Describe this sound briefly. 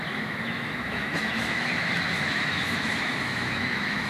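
Steady outdoor ambience: a continuous high-pitched drone over a low rumble.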